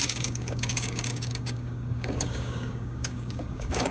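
Scattered light clicks and taps of hands fitting a cap into an embroidery machine's cap frame, over a steady low hum.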